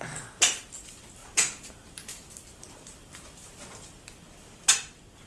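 Ice-climbing tools striking frozen waterfall ice in sharp, short blows, each with a brief ring. There are two pairs of louder strikes, about a second apart, with fainter taps between them.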